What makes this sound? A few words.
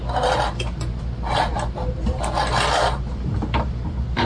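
sewing machine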